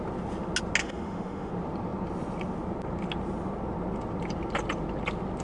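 Small clicks and handling noises, two about half a second in and more later, as a pill is taken by hand and a plastic water bottle is lifted to drink, over a steady low hum inside a car's cabin.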